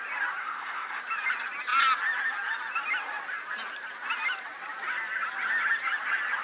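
A flock of wild geese calling in flight, many overlapping short calls at once, with one louder call about one and a half seconds in.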